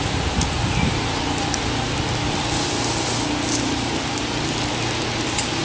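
A pork chop sizzling on a steel grill grate over a campfire, a steady hiss with a few sharp crackles from the fire.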